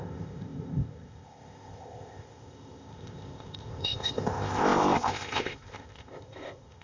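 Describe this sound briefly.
Cyrusher Ovia fat-tyre electric bike being ridden on a gravel lane. The first part is heard from the roadside.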